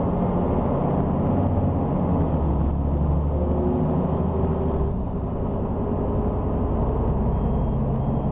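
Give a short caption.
Inside a moving 1992 MAN SL 202 city bus.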